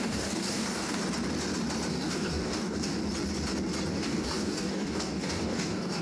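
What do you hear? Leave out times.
A passenger train running steadily along the track, with the wheels clattering over the rail joints.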